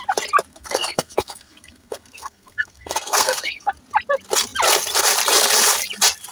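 Grey francolin hen and chicks calling: a stream of short peeps and clucks. A louder rustling noise comes from about four seconds in and lasts well over a second.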